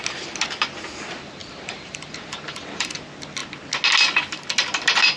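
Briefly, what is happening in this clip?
A small pick prying and unwinding the outer strands of a wire rigging cable's end to fit a Sta-Lok terminal. The loose metal strands click and scrape in short bursts of rapid clicking, with pauses between.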